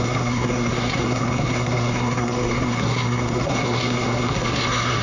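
Steady low electrical hum of room tone, with a few faint short taps and knocks: one about a second in and a few more near the end.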